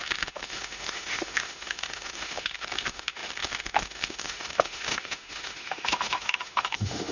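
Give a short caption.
Clear plastic sheeting crinkling and rustling as it is handled and pulled away from a motorcycle seat's foam and pan.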